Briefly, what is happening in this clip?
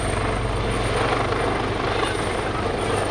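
AgustaWestland AW139 twin-turboshaft helicopter flying past, with a steady rotor and engine noise that holds even throughout.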